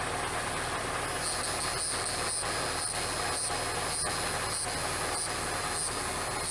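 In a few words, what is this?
rain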